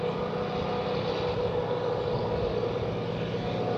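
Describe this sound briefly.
Diesel train running, with a steady low engine drone that slowly fades.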